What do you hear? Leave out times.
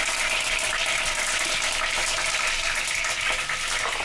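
Fresh curry leaves frying in hot oil.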